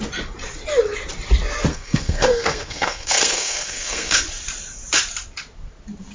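Pretend gunfight with toy guns: a hissing burst about halfway through, then two sharp gunshot-like snaps, with brief children's voices.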